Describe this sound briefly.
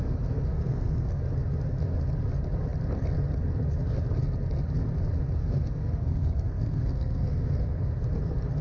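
Wind rushing over the microphone of a bike-mounted GoPro on a road bike moving at race speed: a steady, loud low rumble, with tyre and road noise underneath.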